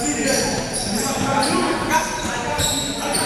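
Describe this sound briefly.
Basketball bouncing on a hardwood gym floor during play, repeated thuds echoing in the hall.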